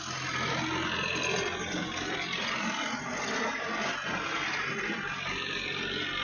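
Tractor diesel engine running steadily as the tractor drives, with a constant loud rattle and clatter from the machine.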